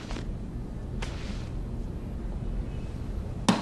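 Three sharp hits over a low steady rumble: one at the start, a longer, hissier one about a second in, and the loudest and sharpest just before the end.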